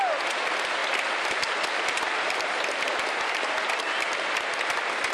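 Live audience applauding steadily, dense clapping from a large crowd in a hall. A short rising-then-falling tone sounds over the clapping at the very start.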